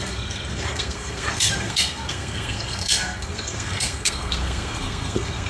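Wet, sputtering clicks and pops, about five in all, from a plastic piping bag as sauce is squeezed out of its nozzle in thin lines. A steady low hum runs underneath.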